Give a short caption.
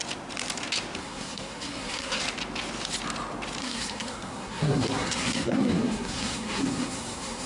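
Bible pages rustling and being turned at a pulpit, in scattered soft crinkles and flicks while the passage is found.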